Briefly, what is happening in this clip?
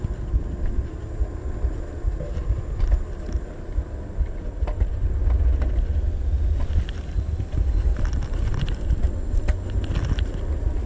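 Segway Ninebot ES1 electric kick scooter rolling along asphalt: heavy wind rumble on the microphone over steady tyre noise, with scattered clicks and rattles as it goes over bumps.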